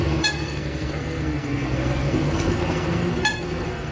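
Heavy truck engines running with a steady low rumble, and two short vehicle-horn toots, one about half a second in and one near the end.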